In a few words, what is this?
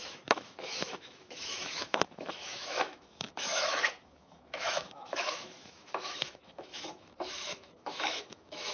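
ski scraper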